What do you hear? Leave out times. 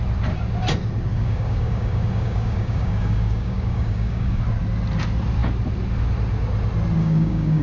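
Rollback wrecker's engine running steadily.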